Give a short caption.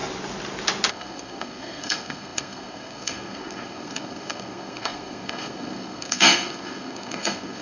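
Snap-in plastic clips of an HP laptop's display bezel popping loose as the bezel is pried off by hand: about ten sharp plastic snaps at irregular intervals, with quiet between.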